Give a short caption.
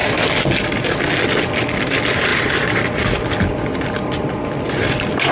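Rustling and clattering of packaging and stock being handled, with scattered knocks and clicks throughout.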